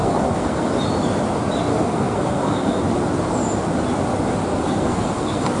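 Steady low outdoor background noise, with a few faint, short bird chirps scattered through.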